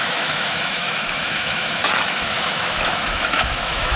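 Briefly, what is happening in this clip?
Steady hiss from a small pot cooking on a camp stove.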